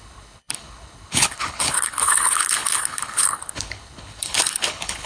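Crinkly plastic-foil blind-bag pouch of a Zuru Mini Fashion toy being handled and opened, rustling and crinkling in two bouts after a brief quiet start.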